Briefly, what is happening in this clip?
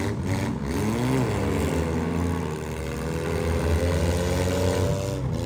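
Stock demolition-derby car engines revving hard and falling off again and again as the cars reverse and ram each other.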